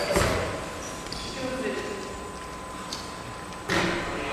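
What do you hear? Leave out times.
Basketball game on a wooden gym court, echoing in the hall: the ball bouncing, with players calling out.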